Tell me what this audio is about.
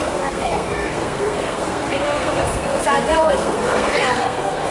Soundscapes > Urban
People talking portuguese in a crowded mall.
Mall, people, shopping, talk, voices